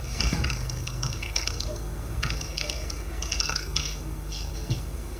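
Typing on a laptop keyboard: quick runs of key clicks broken by short pauses.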